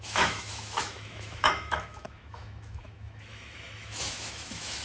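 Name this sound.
glass bowl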